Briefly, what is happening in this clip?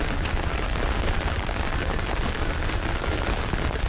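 Rain falling on a fabric umbrella close overhead and on the flooded field's water: a dense, steady crackle of drop hits with a few sharper taps, over a low rumble.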